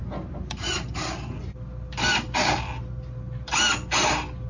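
Remote actuator of a wireless Chicken Switch (CBS ArcSafe RSK-CS01W) running in short mechanical bursts, about three times a second and a half apart, as it rotates a pistol-grip control switch to trip or close. A steady low hum runs beneath.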